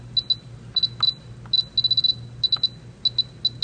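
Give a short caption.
Key beeps from a T-Six 2.4 GHz six-channel RC transmitter as its menus are scrolled: short high beeps at one pitch, singly and in quick runs, with the clicks of its buttons and dial being pressed.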